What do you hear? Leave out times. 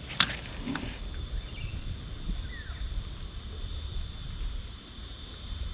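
Steady, high-pitched insect chorus buzzing without a break, over a low rumble.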